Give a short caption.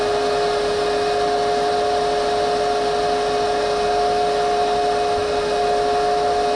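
Vacuum cleaner running with a steady whine that wavers slightly in pitch.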